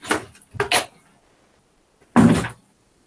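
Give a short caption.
A few light knocks.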